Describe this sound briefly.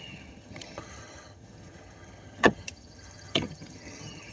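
Cab parts of a Kubota BX2380 compact tractor being handled as the cab is taken apart: a sharp clack with a scraping slide after it.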